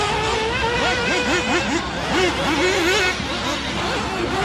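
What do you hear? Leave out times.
Several small, high-revving racing engines running together as a pack of race cars laps the track. Their pitches rise and fall quickly over one another as they throttle up and lift off.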